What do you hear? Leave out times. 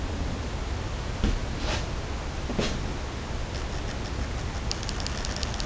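Steady hiss of a handheld recording in a small room.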